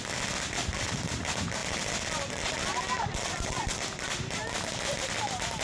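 Ground fountain firework burning with a dense, continuous crackle of rapid small pops.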